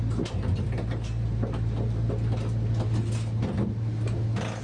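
Inside a standing Chikuho Electric Railway tram: a steady low hum from its onboard equipment, with scattered light clicks and knocks and a short hiss near the end.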